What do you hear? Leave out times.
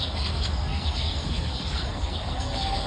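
Birdsong ambience: small birds chirping, many short high chirps throughout, over a faint steady low hum.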